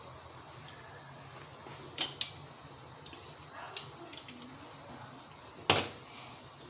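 Thick masala simmering in a pan on a gas stove, with a steady low hum and a few sharp pops and clicks. The loudest click comes about five and a half seconds in, as metal kitchen tongs are picked up.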